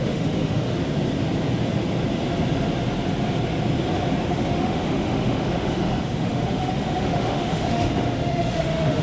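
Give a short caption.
Inside a Stockholm Metro C20 train running through a tunnel.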